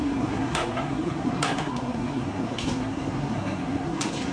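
Metal slotted spoon clinking against a steel tray and wok as fried samosas are lifted out of the oil: a handful of sharp clinks, the last few close together near the end, over a steady background hum.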